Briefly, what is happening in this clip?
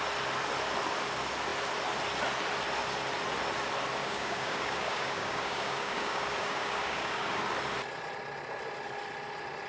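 Small quadcopter drone's motors and propellers running with a steady high hum.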